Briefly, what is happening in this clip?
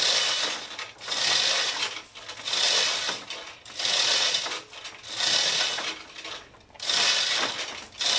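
Hand chain hoist being pulled hand over hand under a heavy load.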